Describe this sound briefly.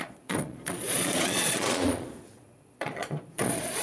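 Cordless impact driver with a T30 Torx socket driving tailgate panel screws down one after another: about eight short runs of a high motor whine, each ending louder as the screw seats and is tightened.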